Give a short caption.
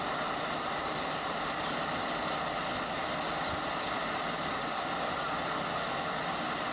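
Diesel engine of a JR Kyushu KiHa 40-series railcar idling steadily while the car stands stopped at the platform.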